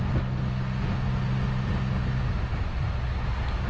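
Can-Am Spyder F3-S three-wheeler's Rotax 1330 ACE inline three-cylinder engine running at a steady cruise, a constant drone mixed with wind and road noise.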